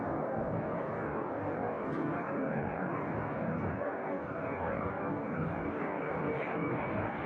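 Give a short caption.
Airbus A330 twin-engine jet airliner climbing out after takeoff.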